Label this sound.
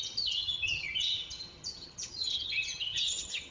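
birds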